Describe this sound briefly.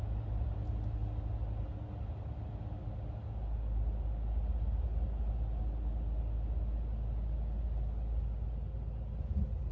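Steady low drone of a truck's engine and tyres heard inside the cab while cruising on a motorway.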